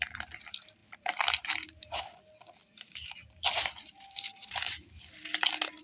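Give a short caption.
Chocolate cream biscuits crushed by hand into crumbs in a plastic bowl, with the crinkle of their plastic wrappers.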